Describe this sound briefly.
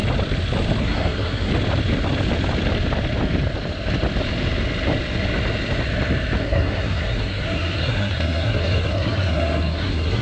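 Wind buffeting the microphone of a moving motorcycle, a steady low rumble, with the Honda NC750X's parallel-twin engine running underneath it.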